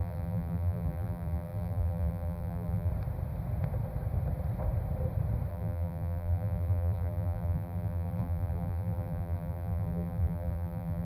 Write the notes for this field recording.
abandoned wooden warehouse. windy day. placed my contact micros on some wooden beam holding the roof.